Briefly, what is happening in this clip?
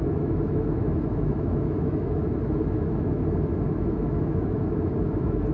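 Steady low drone inside the cabin of an Airbus A220-300, from its Pratt & Whitney geared turbofan engines and the airflow around the fuselage. It holds an even level throughout.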